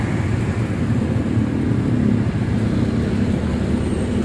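Steady road and engine noise heard from inside a moving car, an even rumble with no sudden events.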